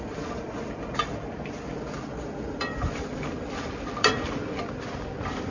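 Cookware being handled: a few sharp clinks and knocks of pots and utensils, about four in all, spread a second or so apart, over a steady low background.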